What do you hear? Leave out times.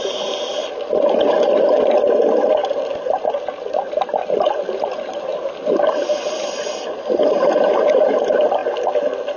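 A scuba diver breathing through a regulator underwater. Each breath is a short hiss on the inhale.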